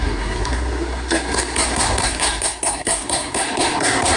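Tippmann paintball gun firing a rapid string of shots, about four to five a second. The shots start about a second in and stop near the end.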